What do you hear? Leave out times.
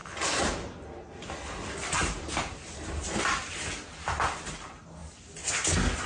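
Claws of a black and white tegu scraping and scrabbling on wooden floorboards and boards as the lizard crawls and climbs: six or so separate scrapes and knocks, irregular.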